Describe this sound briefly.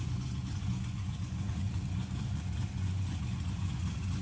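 GM LS V8 engine swapped into a 1956 Chevrolet Bel Air, idling steadily.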